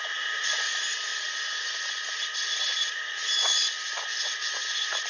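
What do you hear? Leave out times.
A die grinder with a long-shank burr running at a high, steady whine as it grinds out a port in a cast-iron Lincoln V12 flathead engine block, porting and gasket-matching. The whine dips briefly a few times as the burr is eased off the metal.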